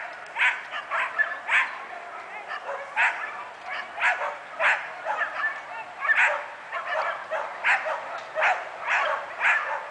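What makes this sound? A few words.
dog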